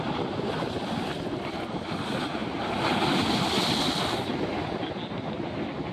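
Ocean surf washing against the jetty's boulders, a steady hiss of water with wind buffeting the microphone. About two and a half seconds in, a wave breaks and splashes over the rocks, louder for a second or so, then drains away.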